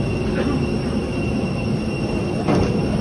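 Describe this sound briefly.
Airport people-mover train running, a steady rumble with a high electric whine.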